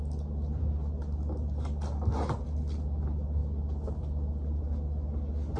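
Cardboard box of a box fan being handled and opened: a few scrapes and knocks of cardboard, the loudest about two and a half seconds in, over a steady low hum.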